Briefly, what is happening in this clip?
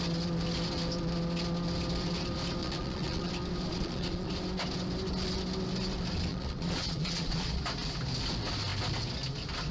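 Nissan Micra 1.0 rally car's engine running hard at steady high revs, heard from inside the cabin, with loose gravel crackling and pinging against the underside throughout.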